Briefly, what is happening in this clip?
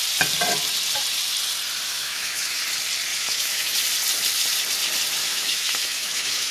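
Butter sizzling in a skillet under a cheese-filled bolillo sandwich as it toasts.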